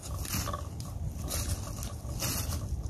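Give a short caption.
Irregular crunching and rustling of dry leaves and grass under a person's boots and knees as he kneels at a beehive, over a steady low rumble.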